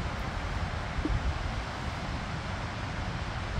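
Wind on the microphone: a steady low rumble with an even hiss of outdoor background.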